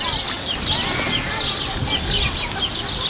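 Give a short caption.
A group of birds calling continuously.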